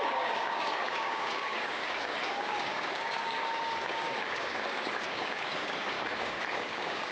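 Theatre audience applauding steadily, a dense clapping crackle. A loud held note breaks off just at the start, and a faint held tone sounds in the middle.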